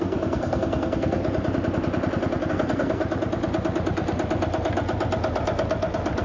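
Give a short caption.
Old tractor diesel engines running and chugging as tractors drive past.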